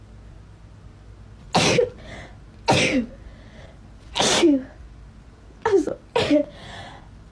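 A young woman sneezing about six times in quick succession, starting about two seconds in. Each is a sudden sharp sneeze ending in a short falling 'choo'. The sneezes are set off by the nasal swab of a lateral flow test.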